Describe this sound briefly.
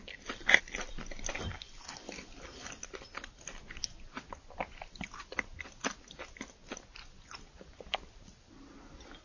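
Close-up crunching and chewing of a small frozen white cube.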